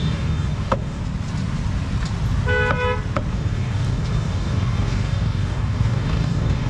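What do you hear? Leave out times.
Street traffic: a steady low rumble of passing vehicle engines.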